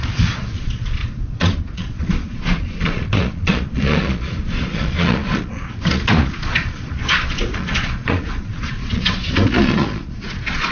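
Razor knife drawn in repeated scratchy strokes along a straightedge, scoring through a sheet of shelf liner, with a few dull knocks as the straightedge and sheet are handled.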